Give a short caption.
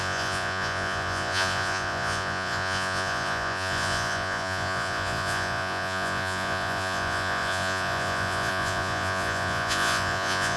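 Yanmar YT490A tractor's diesel engine running steadily, driving a rear rotary tiller through the soil.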